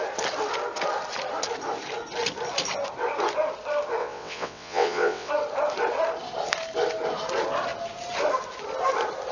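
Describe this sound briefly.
Several kennelled dogs barking and yelping over one another.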